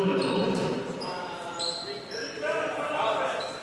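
Basketball game sounds on a hardwood gym court: indistinct voices of players and spectators, a basketball bouncing, and short sneaker squeaks. A single sharp knock comes near the end.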